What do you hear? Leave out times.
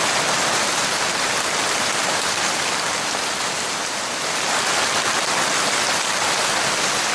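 Steady rain falling on a wet tiled porch floor, many small drops splashing.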